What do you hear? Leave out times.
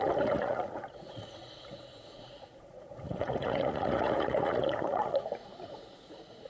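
A scuba diver breathing through a regulator underwater.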